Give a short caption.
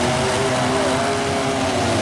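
Several compact demolition-derby cars' engines revving together, loud and continuous, their pitches rising and falling as the cars accelerate and ram one another.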